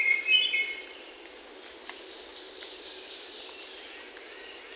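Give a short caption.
Hermit thrush singing.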